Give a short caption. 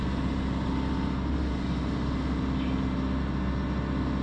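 Volvo excavator's diesel engine running steadily under work.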